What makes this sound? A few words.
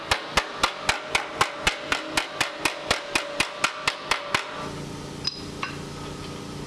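hammer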